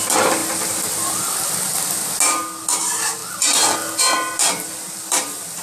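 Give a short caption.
Biuli (urad) dal fritters deep-frying in hot oil in a karahi, a steady sizzle. A perforated metal spoon stirs them, knocking and scraping against the pan many times.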